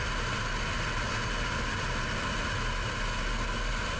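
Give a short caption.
Steady road and engine noise of a car driving: a low rumble under an even hiss.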